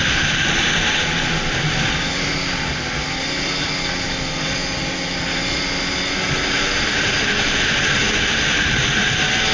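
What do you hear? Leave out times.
Arctic Cat snowmobile engine running at trail speed.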